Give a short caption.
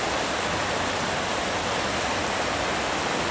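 Fast-flowing Barwon River floodwater rushing and churning in a steady wash of noise.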